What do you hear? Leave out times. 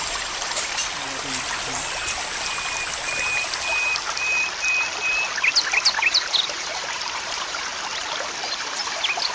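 A small forest stream trickling and flowing steadily, with scattered short clicks and cracks.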